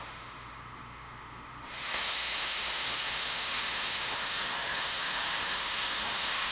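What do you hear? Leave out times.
Angle grinder with a polycarbonate paint-stripping disc grinding against metal, stripping paint and grime.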